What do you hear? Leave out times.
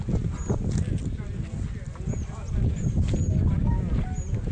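Gusty wind rumbling on the microphone.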